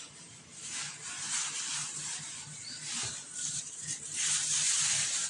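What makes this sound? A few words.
metal bowl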